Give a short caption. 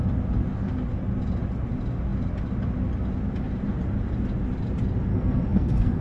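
Steady low rumble of engine and road noise inside a moving vehicle's cabin, with a few faint clicks.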